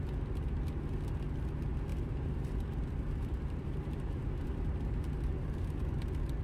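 Steady low road and engine rumble inside a car cruising along a wet motorway, with tyre hiss from the wet surface and faint scattered ticks.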